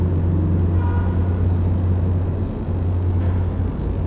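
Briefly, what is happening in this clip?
A loud, steady low rumble of background machinery that hardly changes.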